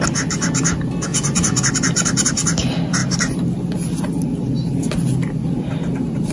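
Copic alcohol marker nib scratching on paper in a run of quick, short back-and-forth strokes for about three seconds, then a few scattered single strokes.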